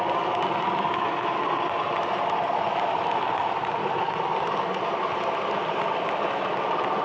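Model train running along the layout's track: a steady whirring rumble of wheels and motor with faint scattered clicks from the rails.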